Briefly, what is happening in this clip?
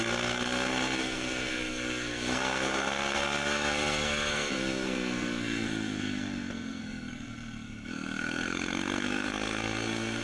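YX single-cylinder four-stroke pit bike engine under way, revving up and easing off again and again, its pitch rising with each pull of the throttle and falling as it backs off.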